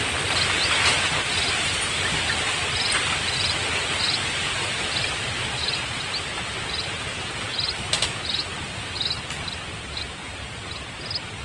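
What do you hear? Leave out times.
Outdoor ambience.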